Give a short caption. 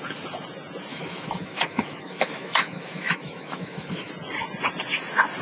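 Light handling of cardstock and paper strips.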